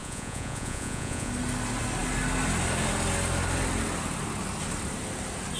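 A motor vehicle passing on the road. Its engine and tyre noise swell to the loudest point about three seconds in and then fade away.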